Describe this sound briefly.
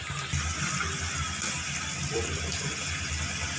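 Samosas deep-frying in hot oil over a high flame.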